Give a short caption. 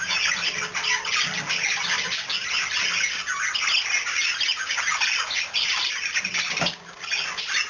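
Budgerigars chattering and squawking, a busy, continuous stream of chirps and warbles.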